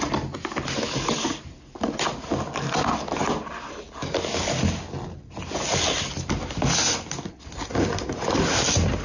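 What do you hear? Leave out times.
Cardboard box being opened by hand: the flap pulled open and the cardboard rustling and scraping, with scattered short sharp taps and clicks.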